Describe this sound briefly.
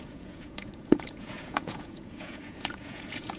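Gritty sand cement crumbling and falling into water, with crackling grit and sloshing.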